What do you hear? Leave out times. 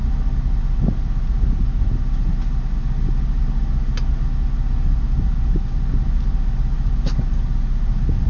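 Motor yacht's engine running steadily, a low drone heard inside the wheelhouse, with a few scattered clicks from a tablet clamp being handled.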